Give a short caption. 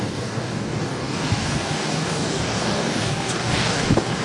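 Strong wind buffeting an outdoor microphone: a steady rush with a heavy low rumble and a couple of brief thumps, as a flag whips overhead.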